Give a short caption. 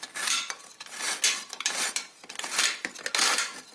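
Can opener working around the rim of a metal can.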